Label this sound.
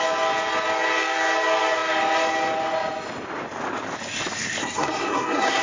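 train horn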